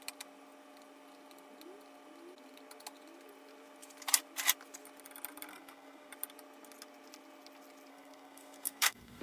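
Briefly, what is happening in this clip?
Scattered light metallic clicks and clinks as a jumper-cable clamp and a lead are handled and a small wrench is worked at the terminal stud of a rebuilt 6-volt Autolite starter.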